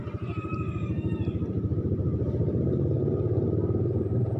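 Motorcycle engine running with a fast, even low pulse. It grows louder to a peak about three seconds in, then eases off.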